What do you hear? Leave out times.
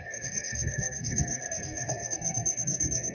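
Hard charcoal pencil shading on grey toned paper.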